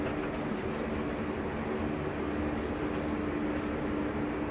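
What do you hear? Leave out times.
Cloth rag wiping and rubbing along a steel knife blade: faint scratchy swishes over a steady low hum.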